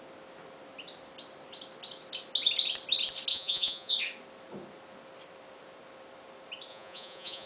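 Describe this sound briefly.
Goldfinch mule (goldfinch × canary hybrid finch) singing.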